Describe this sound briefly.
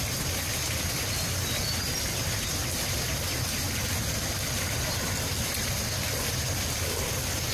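Countryside ambience.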